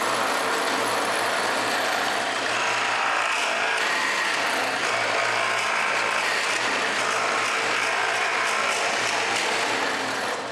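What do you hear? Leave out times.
Drill press motor running with a steady hum.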